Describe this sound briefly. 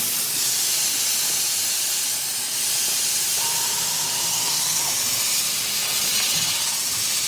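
Compressed-air mist coolant sprayer on a lathe, hissing loudly and steadily as it sprays the cutting tool.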